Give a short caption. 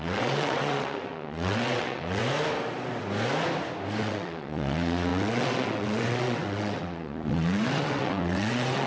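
Rock buggy's supercharged Ecotec four-cylinder engine revving up and down over and over.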